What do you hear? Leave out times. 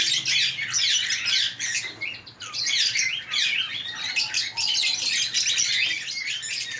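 Many small cage birds chirping and chattering continuously in a busy aviary, dense and high-pitched.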